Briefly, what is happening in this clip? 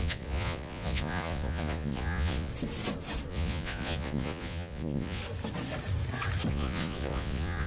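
Cloth rubbing and wiping against the painted sheet steel inside a car door cavity, an irregular scuffing with scattered clicks.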